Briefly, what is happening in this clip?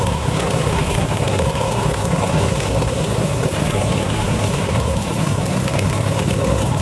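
Douglas A-1 Skyraider's Wright R-3350 18-cylinder radial engine on a cold start.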